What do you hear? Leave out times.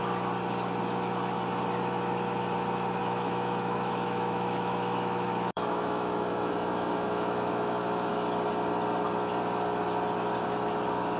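Aquarium air pump running with a steady electric hum, and water bubbling where the air stones break the surface of the fish tub.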